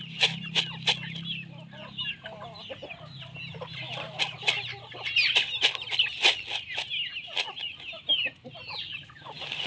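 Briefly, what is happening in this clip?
A flock of native chickens clucking and chirping, with many short calls overlapping, over scattered sharp clicks and a low steady hum.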